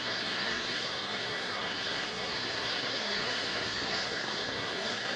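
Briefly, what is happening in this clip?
Aircraft turbine engine running steadily: a constant whine over an even rushing hiss.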